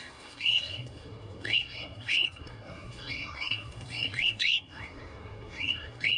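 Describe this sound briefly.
Twenty-day-old cockatiel chicks giving short chirping begging calls while being hand-fed from a syringe, each call a quick bending note, repeated irregularly and often in quick runs of two or three.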